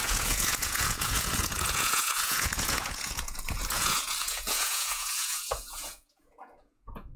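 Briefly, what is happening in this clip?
Foil trading-card pack wrappers being torn open and crinkled, a dense run of ripping and rustling with two short pauses.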